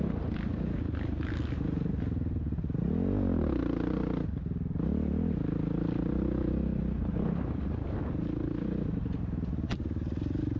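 Dirt bike engine revving up and down as the bike is ridden hard over a rough bush trail, with scraping and clattering. There is a sharp knock about nine and a half seconds in.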